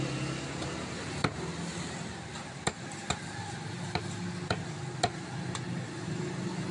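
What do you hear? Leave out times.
A large curved knife chopping a silver carp fillet into pieces on a round wooden chopping block.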